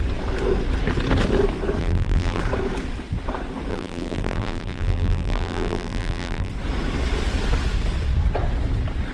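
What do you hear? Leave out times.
Wind rushing over the microphone of a mountain bike rider's camera as the bike rolls along a dirt trail.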